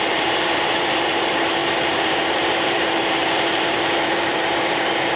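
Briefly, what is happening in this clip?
Both electric cooling fans of a VW Jetta 2.0 TDI, the engine radiator fan and the AC condenser fan, running with the engine off and only the ignition on: a steady rush of air with a constant hum. Running with the ignition on alone is the fault, which the mechanic puts down to the engine control module.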